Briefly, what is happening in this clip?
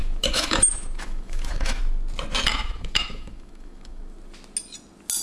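Dishes and cutlery clinking and scraping: a string of separate knocks and clatters, some ringing briefly.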